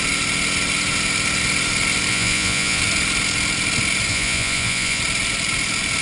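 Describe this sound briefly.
1931 Indian 101 Scout's flathead V-twin engine running steadily as the motorcycle cruises along the road. Its note drifts gently up and down without any sharp revving, over a steady rush of noise.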